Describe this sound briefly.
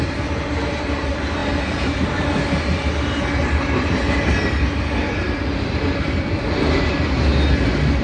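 Heavy loaded potash unit train of covered hopper cars passing at speed close by: a steady rumble and clatter of steel wheels on the rails.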